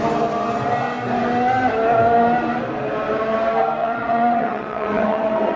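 2016 Formula 1 car's 1.6-litre turbocharged V6 accelerating hard up through the gears, its high engine note climbing and then dropping at each of several quick upshifts.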